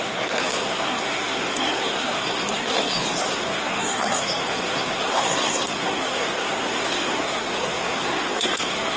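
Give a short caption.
A river flowing steadily, with a handful of sharp clinks of a metal fork and spoon against a metal serving tray and plate as grilled salmon is cut and served.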